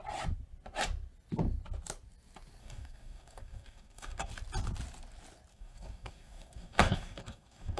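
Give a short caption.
Gloved hands rubbing, scraping and rustling against a cardboard trading-card box as it is handled and worked open, in irregular scratchy strokes.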